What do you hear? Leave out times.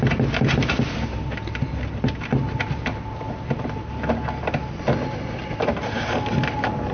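Ratchet wrench clicking in quick runs as the taillight mounting nuts are loosened from inside the trunk, with scattered clicks of hands handling plastic trim and parts. A faint steady whine sits underneath for much of the time.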